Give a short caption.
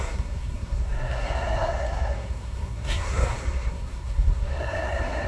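A woman breathing audibly in and out, several slow faint breaths in time with her arm movements, with a few small clicks and a steady low hum underneath.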